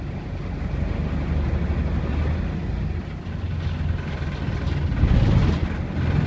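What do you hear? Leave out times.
Diesel engine of Badgerline bus J858 FTC (fleet number 3858), heard from inside the passenger saloon as a steady low drone.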